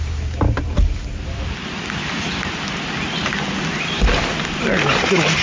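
Light rain hiss with scattered drops ticking on the camera, a single low thump about four seconds in, and a faint voice near the end.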